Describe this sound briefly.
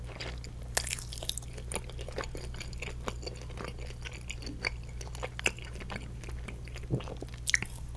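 Chewing and biting of a Trolli Planet Gummi, a gummy shell with a red liquid filling: wet mouth sounds with many short sharp clicks.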